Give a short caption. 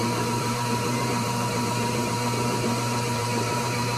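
Steady low electrical hum and hiss of room tone.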